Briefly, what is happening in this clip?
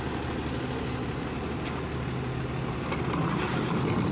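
Rear-loading garbage truck's diesel engine idling steadily at the curb.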